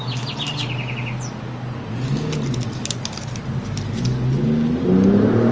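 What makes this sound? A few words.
bird and vehicle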